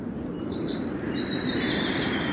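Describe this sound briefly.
Small birds chirping in short quick phrases over a steady background noise.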